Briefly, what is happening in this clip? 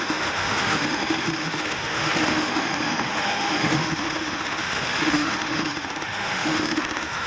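Fleischmann HO-scale model trains running on the layout track: a steady small electric motor whir with the rattle and ticking of wheels and wagons on the rails.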